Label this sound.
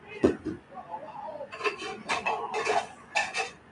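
dishes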